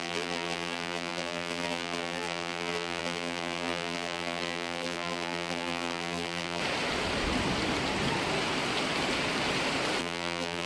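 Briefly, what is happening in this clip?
Heavy rain falling steadily, a dense, even hiss of drops on grass and paths.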